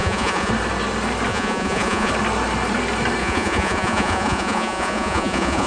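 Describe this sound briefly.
Electric motor-driven drum feed mixer running steadily, a low constant hum under the hiss and rattle of dry granular feed tumbling in the drum and pouring out down the metal chute.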